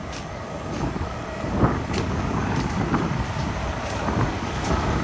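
Heavy truck diesel engine idling with a steady low rumble, with footsteps in wet slush about once a second and a single knock about one and a half seconds in.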